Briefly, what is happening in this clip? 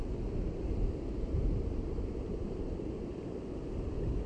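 Steady rush of high, fast creek water spilling over a low dam.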